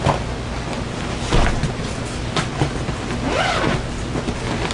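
A packed fabric diaper bag being handled: a zipper being pulled and a few knocks, the loudest about one and a half seconds in, as the bag is set down.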